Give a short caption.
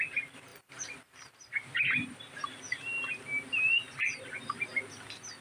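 Birds chirping: many short chirps with a few drawn-out whistles that rise and fall.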